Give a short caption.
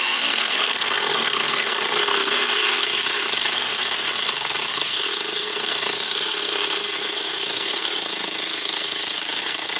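Corded angle grinder with a cutting disc slicing along the core of a car radiator, a steady motor whine under a continuous grinding hiss.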